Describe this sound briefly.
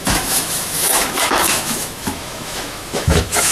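A Bowie knife slitting the packing tape on a cardboard box.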